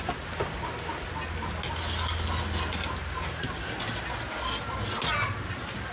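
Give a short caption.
An aluminium pot's lid being handled over a wood fire, with a few light metal clicks.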